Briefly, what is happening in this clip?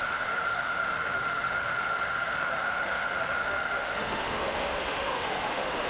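Sendai Subway Tozai Line linear-motor train running, a steady loud noise of wheels and air.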